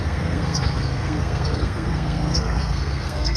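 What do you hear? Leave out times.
Riverbank ambience: scattered short bird chirps over a steady low rumble.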